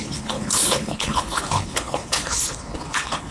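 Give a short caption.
Close-miked eating of chicken liver and gizzard with rice: a steady run of wet mouth smacks and chewing clicks.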